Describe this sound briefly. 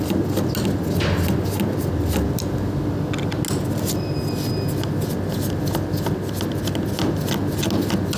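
Irregular clicking of keys being typed on a Lenovo V14 G2 laptop's keyboard, in uneven runs with short gaps, over a steady low hum.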